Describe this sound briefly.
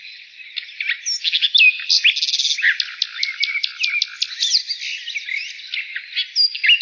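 Birdsong.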